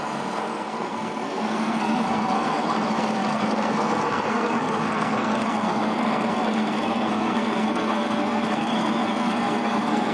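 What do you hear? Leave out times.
7.5 kW electric pellet mill running steadily, pressing rye straw mixed with spruce sawdust into pellets, with a constant hum.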